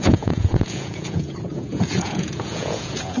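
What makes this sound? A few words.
boat knocks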